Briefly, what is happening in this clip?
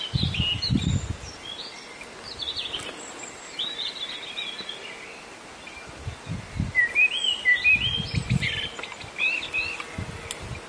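Songbirds singing in short, twittering, warbling phrases at intervals, with a few brief low rumbles in between.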